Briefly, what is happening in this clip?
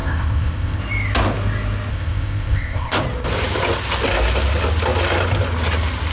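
Heavy diesel construction machinery running with a steady low rumble.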